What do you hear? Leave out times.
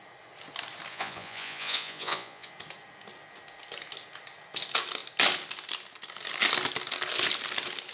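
Thin clear plastic packing film crinkling as it is handled around boxes, in irregular bursts with short quiet pauses.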